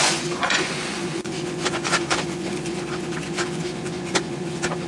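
Knife peeling a raw potato by hand: faint, scattered scrapes and clicks of the blade through the skin, over a steady low hum.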